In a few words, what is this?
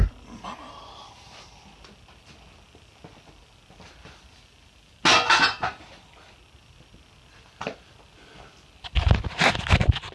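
knocks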